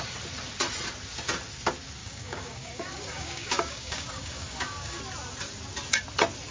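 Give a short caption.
Food frying in oil on a large, flat steel pan, sizzling steadily. A metal ladle scrapes and clinks against the pan at irregular intervals as the food is stirred and pushed around.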